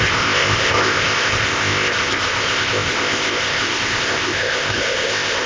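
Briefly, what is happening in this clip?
Candy Grand'O Vita washing machine taking in water: a steady rush of water over a low hum.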